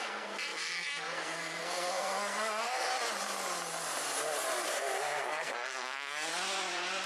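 Rally car engine running hard at close range: the revs fall away as it brakes and shifts down for the corner, then climb again as it accelerates out.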